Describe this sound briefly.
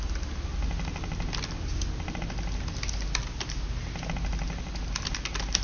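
Computer keyboard typing in quick runs of keystrokes with short pauses between, over a steady low hum.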